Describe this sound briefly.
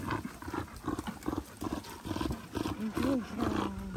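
Dogs play-growling as they wrestle, a quick run of short, rough growls.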